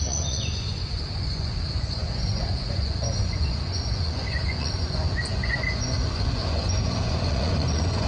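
Steady high-pitched drone of insects in the trees, with a few short bird chirps midway and a low motor rumble growing louder near the end.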